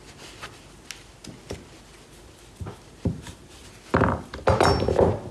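Light knocks and taps of carrot pieces dropping onto a wooden butcher-block board as the cut glove is handled, with faint scattered clicks at first and a quick cluster of louder knocks from about three and a half seconds in. The pieces are carrot cut clean through the glove finger.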